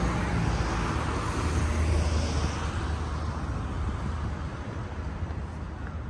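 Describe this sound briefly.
Road traffic passing on the street alongside.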